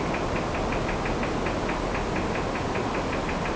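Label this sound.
ticking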